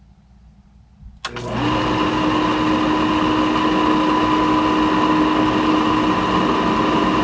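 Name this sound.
condensate pump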